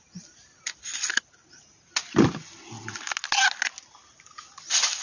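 A knife chopping at a bamboo shoot in dry grass and leaf litter: several sharp crisp chops and crackles of dry stalks, with one duller thump a little over two seconds in.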